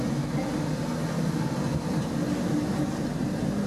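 Hong Kong light rail tram running along the track, heard from inside the car: a loud, steady low hum of several tones over an even noise.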